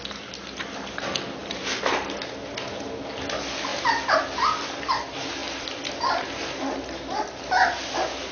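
Young basset hound puppies squeaking and whimpering, a string of short high squeaks in the second half, over the small clicks and smacks of lapping weaning mash from a metal tray.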